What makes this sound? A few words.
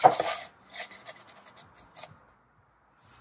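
drill press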